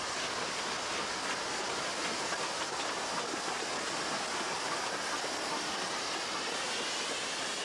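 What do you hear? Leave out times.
Metre-gauge steam train, the 230T E327 tank locomotive and its coaches, rolling slowly past, wheels clacking over the rail joints.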